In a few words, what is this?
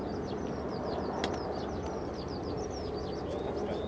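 bird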